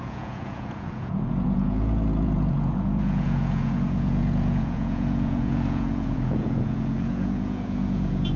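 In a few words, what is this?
car engine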